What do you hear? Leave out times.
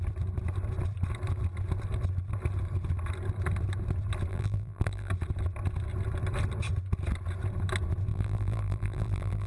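Steady low rumble of wind buffeting and tyre noise picked up by a handlebar-mounted action camera on a mountain bike riding a dirt trail, with frequent short clicks and rattles from the bike going over bumps.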